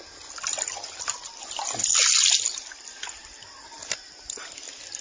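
Water dripping and trickling in small scattered ticks, with a brief louder burst of noise about two seconds in.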